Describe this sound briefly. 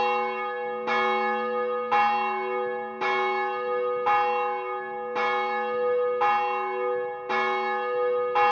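A swinging bronze church bell tolling.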